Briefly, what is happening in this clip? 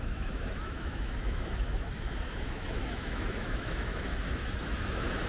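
Steady wash of sea surf breaking on a sandy beach, with a low rumble of wind on the microphone.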